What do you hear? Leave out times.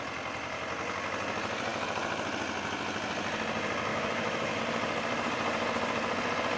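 Vladimirets T-25 tractor's two-cylinder air-cooled diesel engine running steadily.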